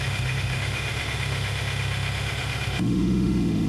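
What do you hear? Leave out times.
Ariel Square Four motorcycle engines running.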